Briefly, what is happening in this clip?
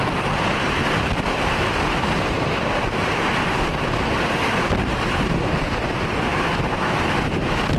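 Hurricane-force wind blowing hard and steadily with wind-driven rain, the gusts buffeting the microphone.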